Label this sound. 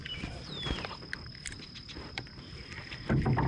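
insects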